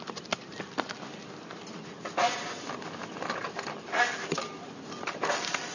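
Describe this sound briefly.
A sheet of paper rustling and crinkling in a few short bursts as it is handled and pressed up against a truck's underbody, with scattered light clicks and knocks.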